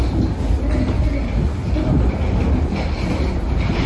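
Low rumble and rattle of a jet bridge walkway as people walk along it.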